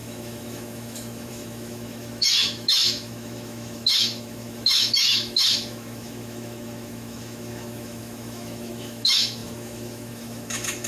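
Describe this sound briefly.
Zebra finches giving short, loud calls: singly and in quick twos and threes.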